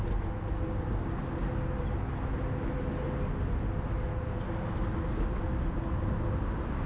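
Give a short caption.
Varla Eagle One electric scooter under way: steady wind and road rumble on the rider's microphone, with a constant even whine from the scooter's motors running through it.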